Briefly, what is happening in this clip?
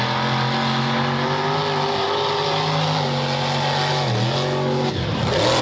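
Mud truck's engine held at high revs as it drives out of the mud pit.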